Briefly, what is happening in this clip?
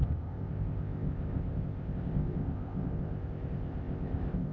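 Steady low rumble of a car travelling at expressway speed, heard from inside the cabin: tyre and road noise with some wind noise.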